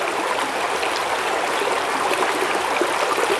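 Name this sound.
stream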